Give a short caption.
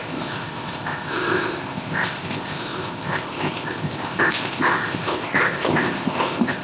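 Hoofbeats of a ridden horse moving over the soft dirt footing of an indoor arena: faint, irregular footfalls with a few sharper knocks.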